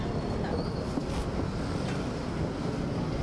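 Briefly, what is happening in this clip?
Loud, steady rumble of traffic on a busy street.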